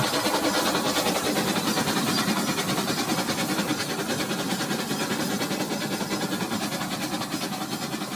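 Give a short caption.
Remote-control toy train running along plastic track.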